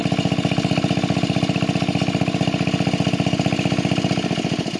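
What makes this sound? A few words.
engine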